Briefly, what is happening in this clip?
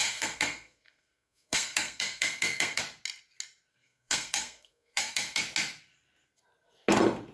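Quick runs of light metal-on-metal hammer taps on a tool wedged in a broken spark plug's stub in a Hero Splendor's cylinder head, about seven runs with short pauses between. Struck gently rather than hard so that the seized plug threads work loose.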